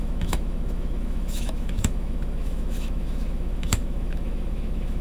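Trading cards being handled: a few light clicks and a short rustle as Magic: The Gathering cards are flipped and moved, over a steady low electrical hum.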